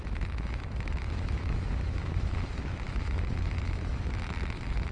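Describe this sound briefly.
Wind rush and buffeting on the onboard camera of a Multiplex FunCub radio-controlled plane, mixed with the hum of its electric motor and propeller.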